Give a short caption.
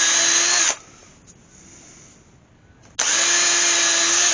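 Electric hand drill with a small bit boring eye holes into a turned yew workpiece: four separate runs of its motor whine.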